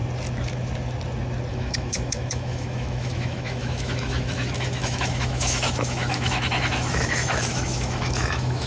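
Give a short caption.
French bulldog panting with its mouth open.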